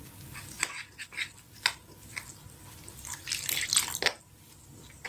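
Water poured a little at a time from a glass jug into flour in a glass bowl, with a few light clicks of a metal spoon against the glass. The pouring is loudest about three and a half seconds in.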